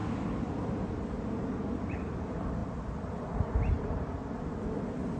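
Steady low rumble of a distant jet aircraft, with three short high chirps and a brief low thump of wind on the microphone near the middle.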